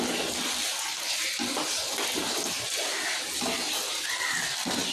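A slotted metal spatula presses bread cubes down into egg frying in a nonstick pan, with about five soft knocks against the bread and pan. Under it runs a faint sizzle of the egg cooking over low heat.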